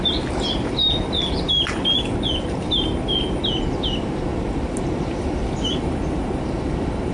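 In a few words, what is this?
duckling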